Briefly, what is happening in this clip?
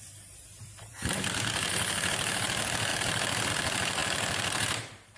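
Impact driver hammering lag screws through a steel angle bracket into a wooden post.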